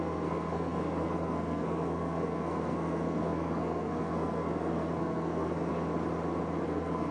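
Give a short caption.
Cabin drone of a Saab 340B's twin General Electric CT7 turboprop engines in flight: a steady, unchanging low propeller hum with a thin constant whine above it.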